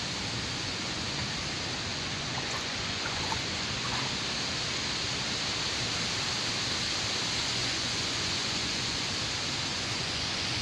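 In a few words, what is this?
wind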